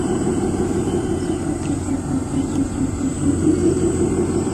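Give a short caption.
Radio-controlled CAT wheel loader running as it pushes sand.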